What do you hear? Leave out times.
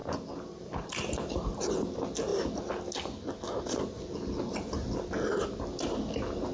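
Close-miked eating sounds: a man chewing chicken from a curry, eaten with his fingers.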